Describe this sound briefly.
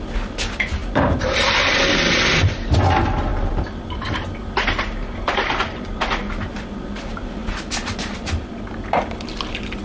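A glass bottle of tomato passata is handled and poured over fish and vegetables in a stainless steel pot. The bottle knocks and clinks against the pot, with a short noisy stretch of the sauce pouring and splatting.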